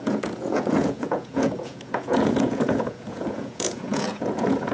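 A nylon zip tie pulled tight through its locking head, its teeth clicking past the pawl in a quick, irregular run of small ratcheting clicks.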